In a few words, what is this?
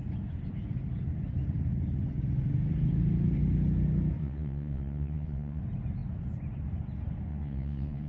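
engine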